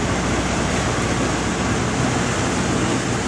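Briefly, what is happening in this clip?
Steady rush of water churned white by propeller wash along a steel fishing boat's hull, over the low, even hum of a ship's engine.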